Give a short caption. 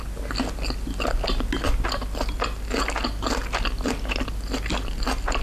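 A person chewing sushi rolls with the mouth close to the microphone: a run of many short, irregular wet clicks and crunches.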